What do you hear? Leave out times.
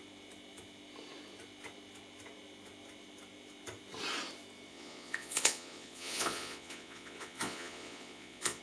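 Scattered light clicks and short rustles of hands working on a stereo amplifier's chassis and wiring during disassembly.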